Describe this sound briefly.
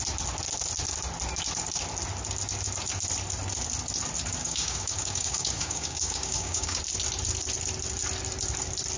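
Light rain falling, a dense run of small drops and drips ticking, over a low steady rumble.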